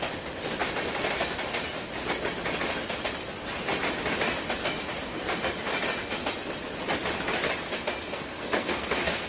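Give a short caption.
A long freight train's hopper cars rolling steadily past, their steel wheels clickety-clacking on the rails without a break.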